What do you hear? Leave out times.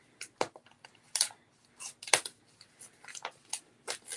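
Scissors snipping into a clear plastic package sleeve and the plastic crinkling as it is handled.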